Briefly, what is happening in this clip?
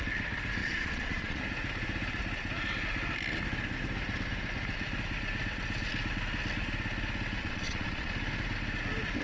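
Honda 450 dirt bike engine running faintly at low speed.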